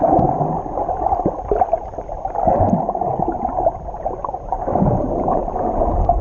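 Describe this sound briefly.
Muffled underwater water noise picked up by an action camera in its waterproof housing.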